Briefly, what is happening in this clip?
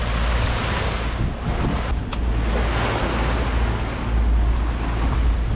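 Wind buffeting the microphone over the rush of sea water along a sailing yacht's hull, swelling and easing.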